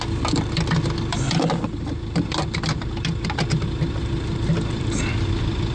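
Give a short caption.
Plastic covers and trim panels being handled and pushed back into place in a van's footwell and fuse box area: a run of irregular clicks and knocks. Under them, the steady hum of the Iveco Daily's engine idling.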